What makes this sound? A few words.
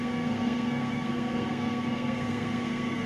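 garbage truck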